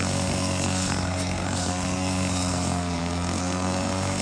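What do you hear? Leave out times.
Engine-driven brush cutter running while mowing grass.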